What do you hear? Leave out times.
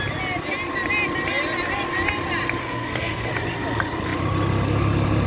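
A motor vehicle's engine running steadily, a low rumble with a steady whine over it, and voices faintly in the background.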